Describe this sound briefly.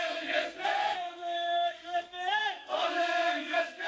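A huddled group of men chanting together.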